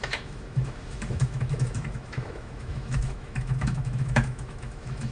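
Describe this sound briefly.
Computer keyboard typing close to a desk microphone: irregular key clicks with dull thuds carried through the desk.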